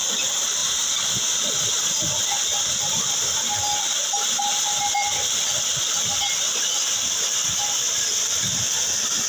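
Water pouring and splashing steadily from the tin buckets of a bullock-driven Persian wheel into its metal trough, with scattered low knocks. A short, broken high-pitched squeal sounds from about three and a half seconds in for a couple of seconds.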